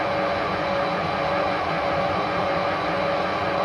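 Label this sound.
lathe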